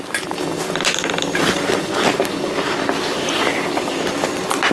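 Wood glue being squeezed from a plastic squeeze bottle onto a wooden bracket, a faint sticky crackle with a few light clicks and taps of handling, the clearest about a second in and near the end.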